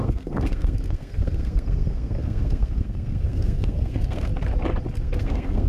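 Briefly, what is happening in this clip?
Mountain bike riding fast down a rocky dirt trail: a constant low rumble of wind on the microphone, with the frequent rattles and knocks of the tyres and bike over the rough ground.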